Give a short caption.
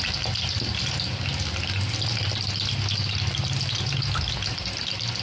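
Hot oil sizzling and crackling steadily in a frying pan as batter-coated large green chillies deep-fry in it.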